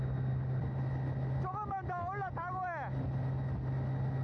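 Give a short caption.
Tow boat's engine running steadily at speed with the rush of its wake, heard from on board.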